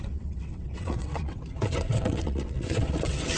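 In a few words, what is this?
packaging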